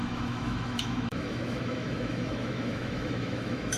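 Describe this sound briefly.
Metal clinks and knocks of a non-stick saucepan being handled on a gas stove: the clip-on handle and the pot knocking against the burner grate as it is tilted and set back down. A steady hum runs underneath.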